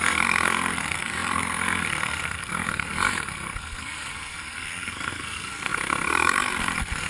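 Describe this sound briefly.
Motocross bike engine heard from a camera on its handlebars, revving up and dropping back again and again as the throttle is opened and closed over the track. A few sharp knocks cut in along the way.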